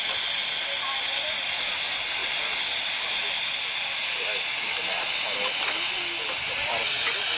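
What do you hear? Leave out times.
Acetylene-fired soldering iron's burner hissing steadily while its hot copper tip is worked along a flat-lock copper seam, with a few light clicks.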